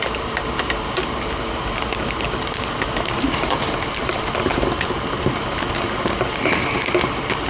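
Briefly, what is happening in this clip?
Hand tools working a three-way light switch: pliers and a screwdriver clicking, scraping and tapping on the switch's metal terminal screw and wire as the wire loop is fastened.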